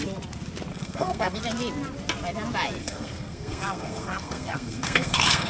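Open-air market ambience: several people talking faintly in the background over a low bed of noise, with a brief rustle near the end.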